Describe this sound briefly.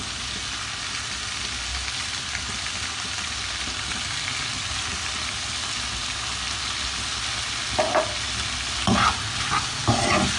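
Diced chicken frying in a non-stick pan with a steady sizzling hiss.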